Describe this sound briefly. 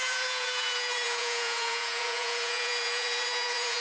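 INGCO mini die grinder (rotary tool) running a small cut-off disc through a 5 mm iron nail: a steady high motor whine with a grinding hiss.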